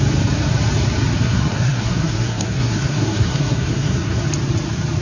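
Steady low rumble of outdoor background noise, with a few faint high ticks in the second half.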